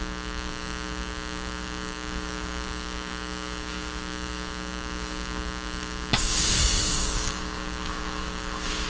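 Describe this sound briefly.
Steady electrical mains hum.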